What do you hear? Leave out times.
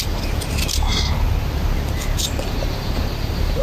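Small folding knife's carbon-steel blade cutting and peeling an apple on a wooden cutting board: scattered light clicks and crunches as the blade goes through the fruit and taps the board.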